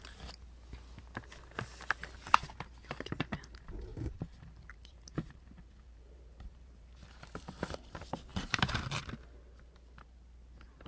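Crinkly plastic candy bag rustling as it is handled close to the microphone, in several bursts, the loudest and longest about three-quarters of the way through.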